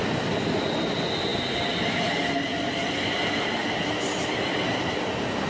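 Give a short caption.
London Northwestern Railway Class 350 Desiro electric multiple units running past on the track.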